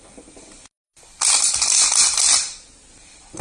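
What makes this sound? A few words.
speed cube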